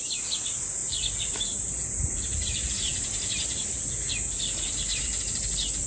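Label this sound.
insects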